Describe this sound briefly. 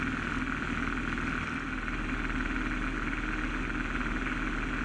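Single-engine light aircraft's piston engine and propeller droning steadily in the cockpit during cruise flight.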